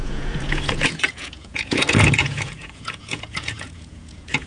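Folding utility knives being handled and set down on a work table strewn with phone parts: a few light clicks and clatters, the loudest about two seconds in.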